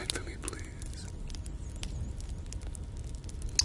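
A man's soft, low voice trailing off at the very start and returning briefly near the end, with scattered faint clicks in between.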